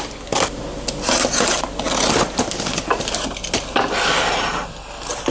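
Box cutter slicing through packing tape and cardboard on a shipping box, with the cardboard tearing and rustling: an uneven run of short sharp cuts and rips.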